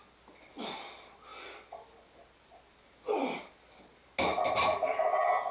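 A lifter breathing hard between reps of a heavy incline bench press, with short forceful exhalations. About four seconds in comes a sudden, loud strained grunt of effort lasting over a second as the weight gets too heavy.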